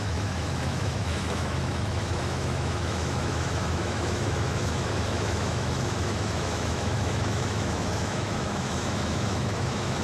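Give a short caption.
Steady rumble and rolling noise of a freight train's cars passing, with no horn or other sudden sounds.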